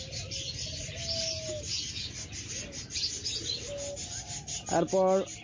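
Many caged birds chirping and chattering in a dense, steady chorus, with a few short whistled notes.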